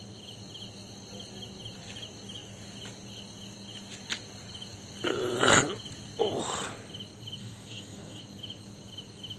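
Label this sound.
cricket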